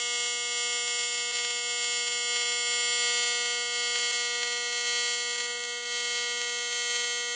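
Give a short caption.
TIG welding arc from a Canaweld TIG DC 202 Pulse D inverter welder running on one-eighth-inch mild steel.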